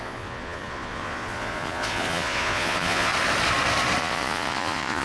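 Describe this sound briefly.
A car driving past.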